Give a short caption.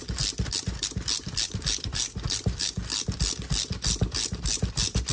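Hand ratchet with a socket extension clicking rapidly and evenly as it backs out the last bolt on an oil pump housing.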